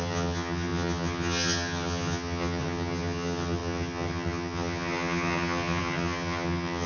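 Dirt bike engines running, a steady low rumble with a few faint clicks near the start.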